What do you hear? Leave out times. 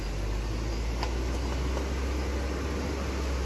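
Concrete mixer truck's diesel engine heard from inside the cab, a low steady rumble that builds as the truck pulls away and creeps forward.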